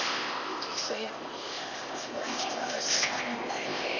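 Indistinct background chatter of several people talking, over steady room noise.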